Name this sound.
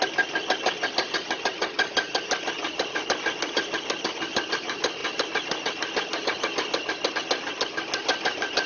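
power hammer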